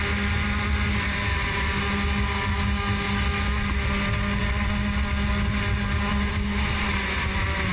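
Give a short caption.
Rotax Max 125 cc two-stroke kart engine at full race pace, heard from on board the kart.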